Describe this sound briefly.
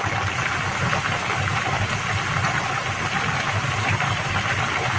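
Chicken-feet vegetable soup boiling in an open pan on a gas stove: a steady bubbling crackle over a low hum.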